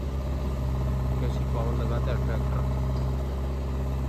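Diesel engines of a JCB backhoe loader and a John Deere 5050 tractor running steadily at low revs while the loader fills the tractor's trolley with soil.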